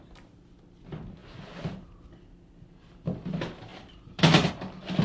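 Rummaging through a plastic storage tote: items shifted and knocked against the bin, with two loud clunks near the end as something heavy is lifted out.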